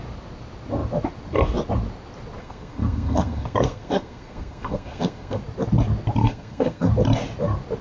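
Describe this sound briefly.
Piglets grunting and sniffing right up against the microphone.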